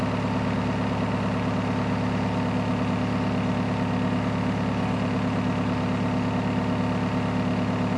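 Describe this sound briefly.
JCB backhoe loader's diesel engine idling steadily.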